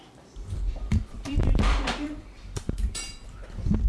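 Handling a loaf of sourdough in its paper bag on a tiled counter: the paper rustling, a few knife and cutlery clinks and knocks, and thumps from the camera being moved.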